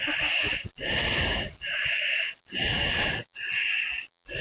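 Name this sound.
pen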